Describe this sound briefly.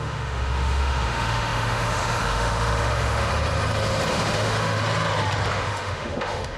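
Heavy snowplough truck's diesel engine running steadily under load while clearing deep snow.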